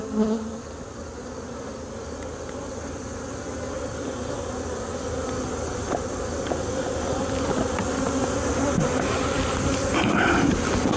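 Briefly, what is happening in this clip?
Honeybees buzzing around an open hive, the buzz swelling steadily louder as more of the disturbed colony takes to the air; the bees are a little testy.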